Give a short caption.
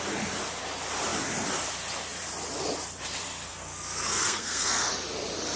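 Water jet from a handheld hose spray wand hissing and spattering across the glass faces of solar panels, a steady spray noise that swells a little as the jet moves.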